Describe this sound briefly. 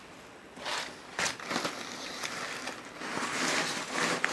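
Tinsel garland and paper rustling and crinkling in irregular bursts as a homemade tinsel Christmas tree is handled and turned, with a few light knocks.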